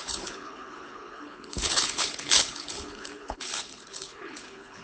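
Parchment paper rustling and a plastic dough scraper knocking on the worktop as soft dough is cut and handled, with a few sharp knocks around the middle.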